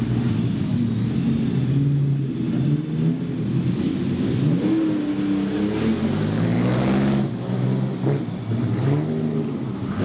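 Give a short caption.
Car engines running and revving, rising and falling in pitch.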